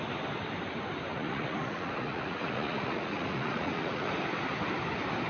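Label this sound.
surf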